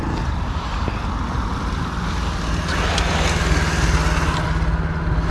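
An engine running steadily at idle, a low continuous drone whose hum grows steadier about one and a half seconds in.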